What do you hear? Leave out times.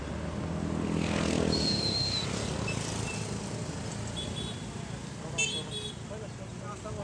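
Street traffic with a motor vehicle's engine passing close by.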